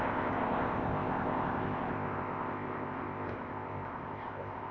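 Road traffic: a passing vehicle's noise swells in the first couple of seconds, then slowly fades away.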